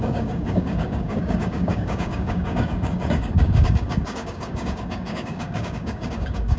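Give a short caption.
A 2 ft narrow-gauge steam locomotive hauling carriages past at low speed, with steam noise and the rapid, regular clicking of the train running along the track.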